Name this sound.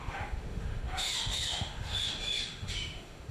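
parrot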